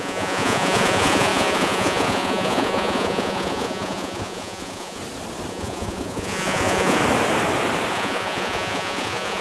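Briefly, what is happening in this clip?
North Sea surf breaking on a sandy beach.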